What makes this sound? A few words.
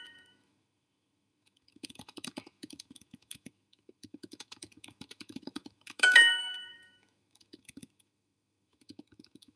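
keyboard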